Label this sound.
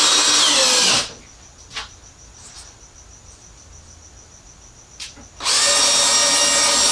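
cordless drill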